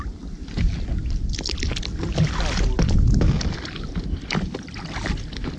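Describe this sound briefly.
Wind rumbling on the microphone in a small open boat at sea, with scattered clicks and knocks from handling fishing rods and reels.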